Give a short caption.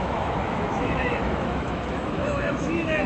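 Many voices of players and spectators calling and shouting over one another.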